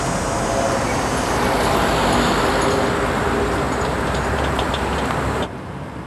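Steady rumble and hiss of a vehicle on the move, which cuts off abruptly about five seconds in.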